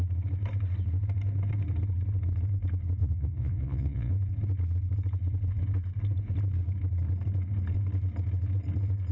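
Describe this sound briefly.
Loud, steady low rumble of road vibration and wind picked up by a GoPro clamped to a moving bicycle's seat post.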